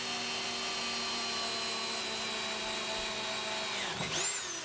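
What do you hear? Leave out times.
Electric drill running steadily as its bit bores through a 3D-printed recycled carbon-fibre ABS longboard deck.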